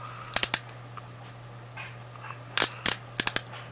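Small sharp plastic clicks in two quick clusters, about three half a second in and about five near the end: the twist-up mechanism of a highlighter pen being turned to push product out, over a steady low electrical hum.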